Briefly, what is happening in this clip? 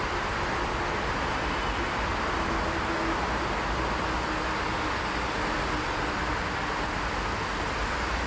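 Steady city road traffic noise, an even hum with no single vehicle or train standing out.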